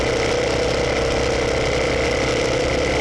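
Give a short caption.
Motorcycle engine running steadily, loud and close, holding an almost constant pitch with no revving.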